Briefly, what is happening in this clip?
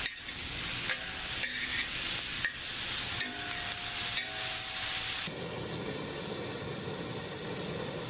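Food frying and sizzling in a carbon steel disc pan, with the clicks and scrapes of stirring. The sound comes in several short clips and changes abruptly at each cut.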